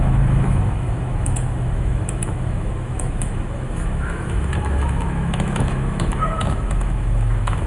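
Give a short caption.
Computer keyboard typing in scattered keystrokes.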